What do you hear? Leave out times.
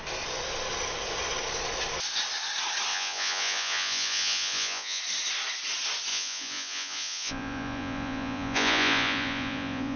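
Workshop work sounds.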